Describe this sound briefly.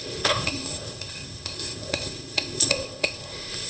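Light clinks and knocks of glass on glass and a steel spoon as chopped onion is tipped from one glass bowl into another: about half a dozen separate taps with a short ring.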